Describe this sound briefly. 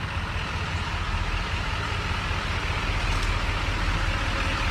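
A 2020 GMC Sierra Denali HD's Duramax turbo-diesel running as the truck drives: a steady, deep engine and road rumble that swells slightly.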